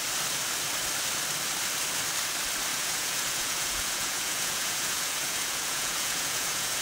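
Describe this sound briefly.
Small waterfall pouring down a rock face and splashing into a shallow pool: a steady, even rush of falling water.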